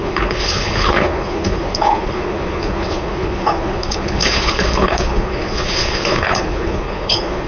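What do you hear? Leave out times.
Hands mixing and kneading flour, ghee and water into dough in a plastic bowl: soft rubbing and squishing with irregular light clicks and knocks.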